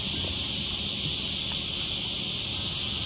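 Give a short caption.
A steady, high-pitched chorus of insects chirring without a break.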